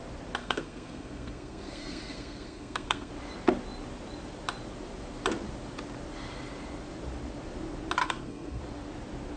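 Computer mouse buttons clicking at irregular intervals, single clicks and a few quick double clicks, over faint steady background noise.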